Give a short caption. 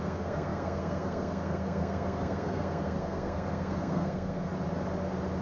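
Scania N230UD double-decker bus's five-cylinder diesel engine pulling hard at a steady pitch, heard inside the bus along with road noise.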